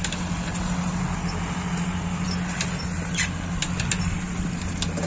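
Bicycles ridden over a rough dirt and mud track: a steady low hum and noise, with scattered light clicks and knocks through it.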